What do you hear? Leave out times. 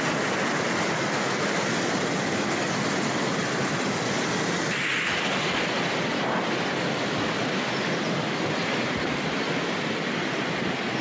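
River water rushing over rapids.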